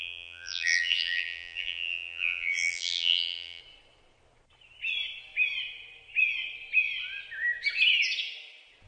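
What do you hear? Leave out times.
Songbirds singing: phrases of short, quick chirping notes, repeated with brief pauses in between.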